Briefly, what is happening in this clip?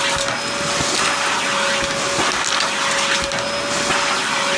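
Vacuum cleaner running steadily with a constant whine, its floor head working over a shaggy rug, with scattered sharp crackles and rattles as dirt and crumbs are sucked up the wand.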